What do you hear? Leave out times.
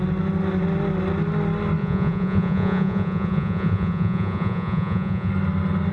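Multicopter's electric motors and propellers humming steadily, close to the microphone, with only slight wavers in pitch.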